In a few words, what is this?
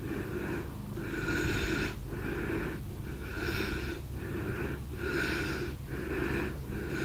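breathing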